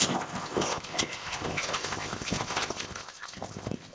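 Water lapping and splashing against the hull of a small boat, a run of irregular slaps and splashes.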